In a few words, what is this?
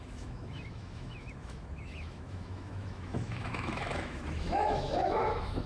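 raccoon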